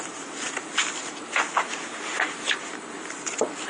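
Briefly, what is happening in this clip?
Handling of a deck of oracle cards as one is drawn.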